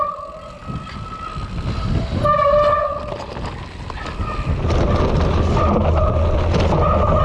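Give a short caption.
Mountain-bike hydraulic disc brakes squealing in a series of on-off howls as the brakes are pulled and released, with wind and tyre rumble in between.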